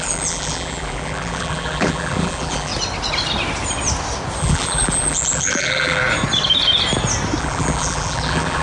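Sheep bleating faintly: a short bleat at the start and a longer, wavering bleat about five and a half seconds in.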